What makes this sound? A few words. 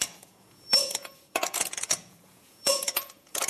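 torque wrench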